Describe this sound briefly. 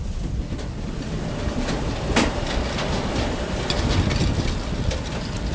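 Vervaet Beet Eater 617 sugar beet harvester running with a steady low rumble while its unloading elevator drops sugar beets into a trailer, a rattling clatter of beets striking the trailer with many sharp knocks.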